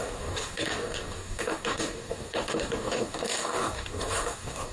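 Irregular light clicks and taps of a small screw, a screwdriver and the switch's metal case and circuit board being handled during disassembly.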